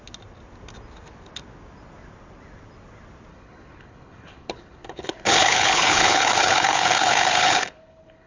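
A power drill with a step bit cutting through the metal motor end cap of a vacuum pump. There is one loud burst of drilling, lasting about two and a half seconds, that starts about five and a half seconds in and stops abruptly. A few light clicks and taps come before it.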